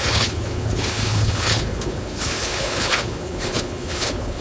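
Stiff hard-bristle hair brush scraping up through thick, gelled natural hair in a quick series of strokes, about one or two a second, slicking it back toward a ponytail.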